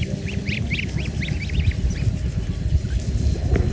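Lion-head cross goslings peeping: quick, short, high chirps, several a second, over a low background rumble.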